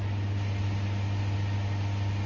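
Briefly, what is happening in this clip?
Steady electrical hum with an even fan-like hiss inside a closed Ferris wheel gondola, from the cabin's air-conditioning and heating unit running.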